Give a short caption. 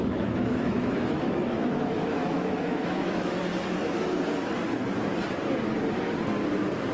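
A pack of 410 sprint cars' methanol-burning V8 engines running around a dirt oval, a steady loud roar with engine notes that rise and fall as the cars circle and pass.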